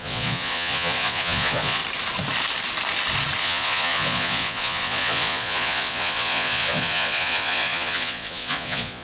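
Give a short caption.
Dry hay rustling and crackling as guinea pigs move and root about in it, with scattered sharper crackles.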